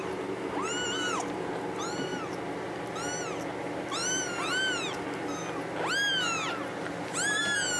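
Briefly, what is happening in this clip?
An 18-day-old kitten mewing.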